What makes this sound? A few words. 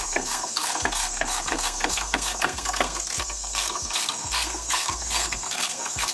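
ratchet wrench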